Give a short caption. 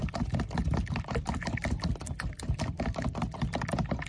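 Metal spoon beating eggs in a bowl: a fast, uneven run of clicks and taps as the spoon strikes the bowl, mixed with the sloshing of the egg.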